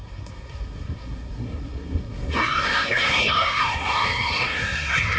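A low rumble swells up. About two and a half seconds in, a group of girls break into high-pitched, excited screams and squeals over it.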